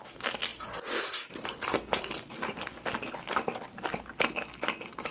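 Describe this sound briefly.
A person biting into and chewing pizza topped with cheese sauce: a dense run of mouth clicks and smacks, broken by a few brief pauses.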